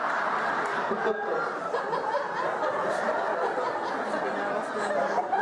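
Theatre audience laughing, a dense, loud wash of many people's laughter with some voices mixed in.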